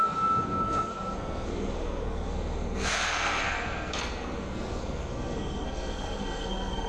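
Subway train standing at an underground platform, about to pull out: a steady high tone fades out in the first second or so, then a short burst of hissing air about three seconds in, a click, and a steady low rumble from the train.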